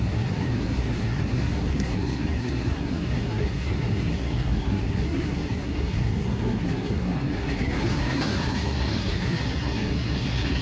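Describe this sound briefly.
Goods train of covered box wagons rolling past, a steady rumble of wheels on rails.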